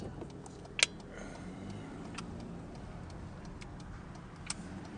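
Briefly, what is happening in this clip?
Road traffic heard from a car waiting at a light.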